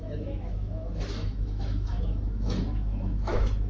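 Indistinct chatter of several shop customers picked up by a security camera's microphone, over a steady low hum.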